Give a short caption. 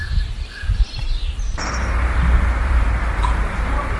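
Small birds chirping and twittering against a quiet background.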